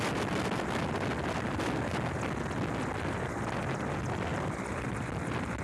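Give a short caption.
Mil Mi-8-series transport helicopter running on the ground, a loud steady rush of turbines and rotor.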